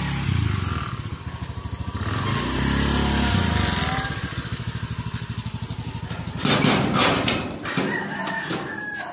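Honda scooter's small single-cylinder engine running as the scooter rides in, its pitch rising and falling twice; the engine stops about six and a half seconds in with a few sharp knocks. A rooster crows near the end.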